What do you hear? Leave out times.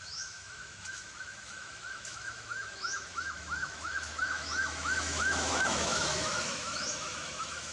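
Forest insects trilling.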